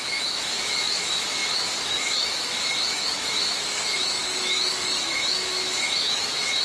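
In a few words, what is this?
insects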